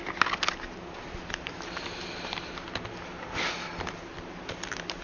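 Paper and a small cardboard packet being handled: light rustles and small clicks as a piston ring set's instruction sheet is taken out and unfolded, with a short louder rustle about three and a half seconds in, over a steady low hum.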